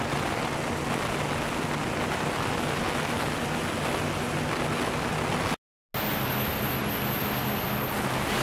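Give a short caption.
Twin Mercury 496 HO V8 engines of a 36 ft Pantera offshore powerboat running steadily at speed, heard on board under the rush of wind and water off the hull.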